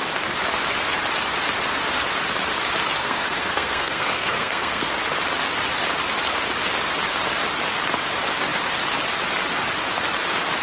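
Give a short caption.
Steady rain falling on garden plants and wet paving tiles, an even hiss that does not let up.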